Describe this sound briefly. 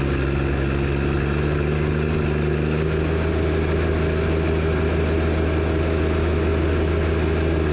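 John Deere 1025R compact tractor's three-cylinder diesel engine running steadily with the 47-inch snowblower engaged.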